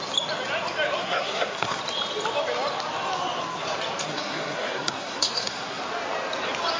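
Players' voices calling out during a five-a-side football game, with sharp thuds of the ball being kicked and bouncing on the hard court.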